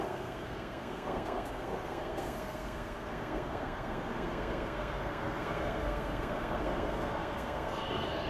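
Steady running noise of a Bangkok MRT Blue Line metro train, heard from inside the passenger car as it climbs from the tunnel toward the elevated track. The low rumble grows a little stronger about halfway through, and a brief high-pitched squeal comes in near the end.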